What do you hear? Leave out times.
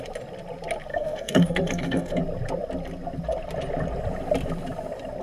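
Muffled underwater sound of a scuba diver fitting metal cross-brace tubes to a staging leg.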